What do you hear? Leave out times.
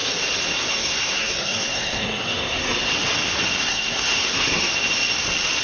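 Steady rushing noise with a constant high-pitched whine from a parked airliner's turbine machinery.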